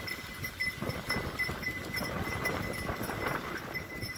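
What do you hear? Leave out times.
Horse pulling a cart at a steady pace, its hooves beating an even rhythm over the cart's rattle. A high ringing tone pulses along with the stride.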